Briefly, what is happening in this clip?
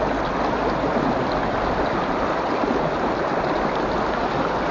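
Shallow mountain stream rushing over rocks, a steady close wash of flowing water.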